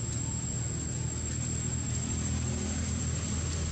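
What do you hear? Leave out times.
Insects keep up a steady, high-pitched drone.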